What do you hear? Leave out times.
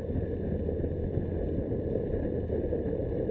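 Steady wind rumble and road noise on a bicycle-mounted action camera riding at speed.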